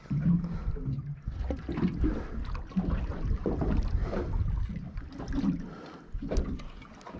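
Wind buffeting the microphone and water lapping against a small boat's hull, with a few scattered knocks on the boat.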